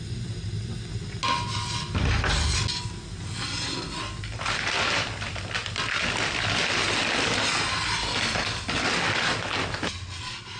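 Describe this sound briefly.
Repeated metal clanks and knocks on a small wood-burning iron stove as its iron lid is handled with a hook.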